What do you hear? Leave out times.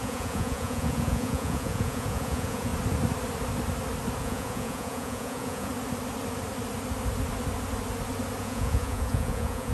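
A mass of honeybees buzzing steadily in the air around an opened hive, a continuous drone of wingbeats. The colony is stirred up by having its comb and bees moved from an owl box into a new hive box.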